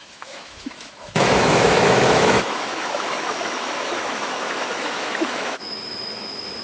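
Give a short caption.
Shallow rocky stream flowing: a steady rush of water.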